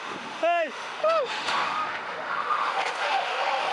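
A man gives two short exclamations while riding a spinning ride. They are followed by a loud, steady rushing noise of air and motion over the microphone as the ride turns.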